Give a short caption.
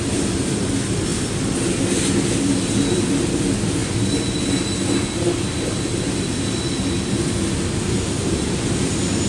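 Covered hopper cars of a sand train rolling past: a steady rumble of steel wheels on rail.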